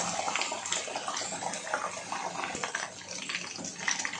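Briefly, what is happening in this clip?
Battered chicken lollipops sizzling and crackling as they deep-fry in hot oil in a pan.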